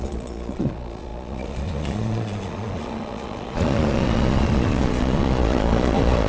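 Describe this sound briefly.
Heard from inside a car waiting at a level crossing.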